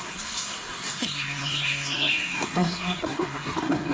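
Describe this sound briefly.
Birds calling and clucking over a steady low hum, with the rustle and crackle of a cloth sheet being spread on the grass.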